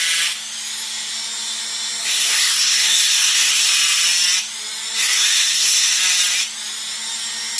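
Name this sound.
rotary tool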